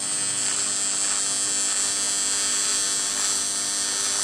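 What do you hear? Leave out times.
AC TIG welding arc on aluminium exhaust tubing, a loud steady buzz.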